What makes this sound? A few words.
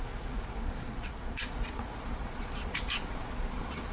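woodpecker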